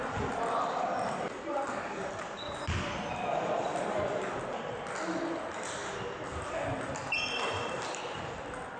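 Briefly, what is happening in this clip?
Table tennis play in a large hall: a plastic ball clicking off bats and the table in short rallies, with occasional heavier thuds and brief shoe squeaks on the wooden sports floor. The hall's echo carries indistinct chatter from other players and spectators underneath.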